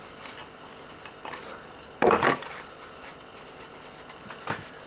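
A steel hammer set down on a wooden workbench: a sharp knock with a short rattle about two seconds in, then a lighter knock near the end, with faint handling of copper wire in between.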